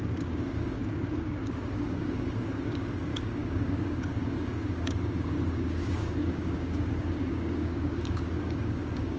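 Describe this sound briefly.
Steady low urban background hum, with a few faint clicks of chewing close to the phone's microphone.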